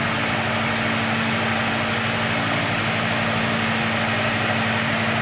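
Steady low electrical hum with even hiss, with a few faint light ticks midway; the sewing machine is not stitching.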